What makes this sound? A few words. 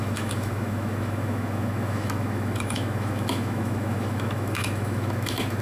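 computer keyboard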